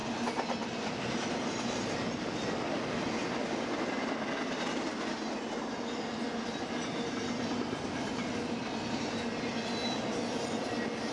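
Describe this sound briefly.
Double-stack intermodal freight train's loaded well cars rolling past: a steady, even noise of steel wheels running on the rails.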